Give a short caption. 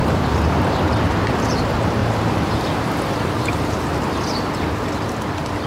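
Rain ambience: a steady wash of falling rain and trickling water with scattered short drips, slowly fading out.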